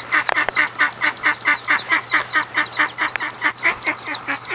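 Ducklings peeping over a duck quacking in a quick, steady series, about five calls a second.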